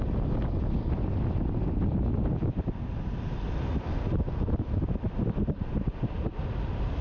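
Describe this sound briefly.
Wind rushing over the microphone and skateboard wheels rolling on asphalt during a fast downhill skateboard run, a steady loud noise throughout.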